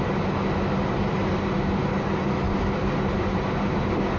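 Airbus A320 jet engine running steadily as the airliner taxis, heard through the cabin: an even rush of noise with a low hum and a faint high whine, no spool-up.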